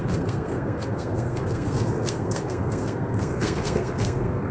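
Roasted seaweed sheet (gim) crackling and rustling under the hands as a kimbap roll is rolled up and pressed, a string of small crisp crackles.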